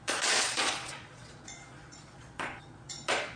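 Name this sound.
plastic packaging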